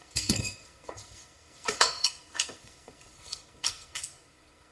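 A sharp knock about half a second in, another near two seconds, then light metallic clicks and clinks as the disassembled shotgun's receiver and small steel parts are handled.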